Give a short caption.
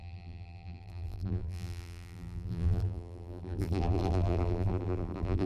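Hankyu commuter train's sliding passenger doors opening at a station stop.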